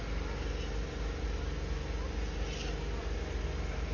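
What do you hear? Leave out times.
An engine running steadily, a constant low hum, with a few faint ticks.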